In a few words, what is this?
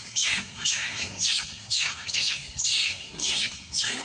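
monkey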